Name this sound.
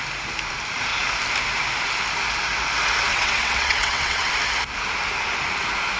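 rain sound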